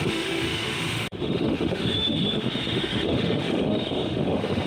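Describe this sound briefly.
Scooter wheels cutting through floodwater on a flooded road, a steady rush of splashing water and wind.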